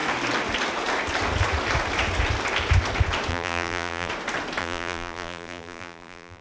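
A room of guests applauding after a toast: many hands clapping steadily, then tapering off and fading out near the end.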